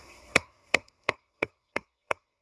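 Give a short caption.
A knife splitting small sticks of kindling, wood on wood.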